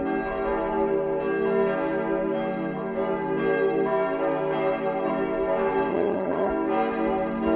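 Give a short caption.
Church bells in full peal, all the tower's bells ringing together to call to Sunday service.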